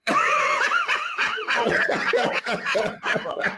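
Men laughing hard and helplessly. The burst starts suddenly about a third of a second in, after a moment of silence, and is loud, breaking into wavering, high-pitched peals.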